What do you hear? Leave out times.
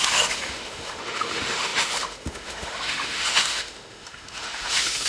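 Shallow muddy water sloshing and splashing in several short bursts as a fishing net is hauled and waded through it.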